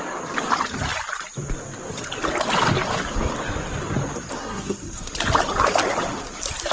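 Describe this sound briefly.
Kayak paddling.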